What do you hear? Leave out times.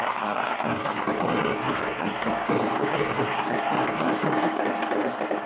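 Fireworks display: a dense, rapid crackle of many sharp pops and bangs from aerial bursts and crackling stars.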